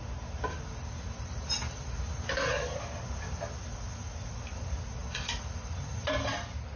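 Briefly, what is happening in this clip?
A serving utensil clinking and scraping against the pot and a plate as fish and gravy are dished up: about eight scattered knocks.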